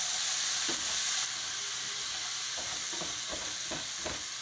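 Chopped garlic scapes sizzling in sunflower oil in a pan over full heat, with a spatula stirring and scraping through them several times, most of the strokes in the second half. The sizzle eases slightly about one and a half seconds in.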